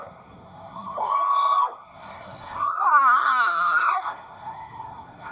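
Audience cheering with long, high held shouts close to the microphone: two loud calls of about a second each, the pitch rising at the start and dropping away at the end, with fainter calls around them.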